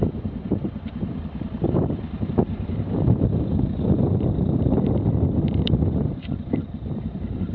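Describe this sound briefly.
Motorcycle engine running at low speed on a gravel track, with wind noise on the helmet-camera microphone.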